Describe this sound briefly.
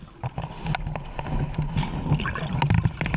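Scuba diver breathing through a regulator underwater.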